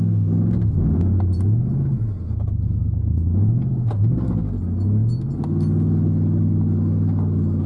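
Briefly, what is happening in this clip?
Four-wheel-drive truck engine revving hard under load while trying to power out of a snowy, icy ditch. Its pitch rises and falls several times.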